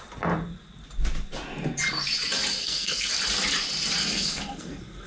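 Water running from a tap for about two and a half seconds, turned on about two seconds in and shut off abruptly. A sharp knock comes just before it, about half a second in, and is the loudest sound.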